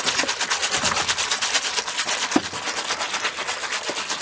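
Wooden molinillo twirled fast between the palms in a glazed clay pot, frothing a drink: rapid, even swishing and sloshing strokes, several a second, with one sharper wooden knock against the pot about two and a half seconds in.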